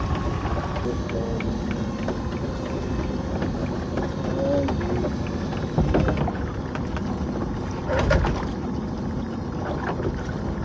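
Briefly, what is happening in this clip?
A small fishing boat's motor running steadily while a crab pot is hauled up and brought aboard.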